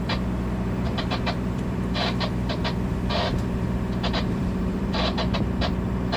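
Sailing yacht's inboard diesel engine running steadily. Over it come irregular clusters of short, high chirps or squeaks, a few at a time, about once a second.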